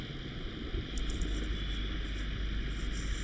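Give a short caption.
Steady low rumble with an even hiss over it.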